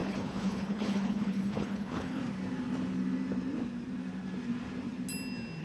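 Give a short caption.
Outboard-powered boats running at speed through rough water: a steady low engine drone under the hiss of wind, spray and churning waves, shifting in pitch as the boats change.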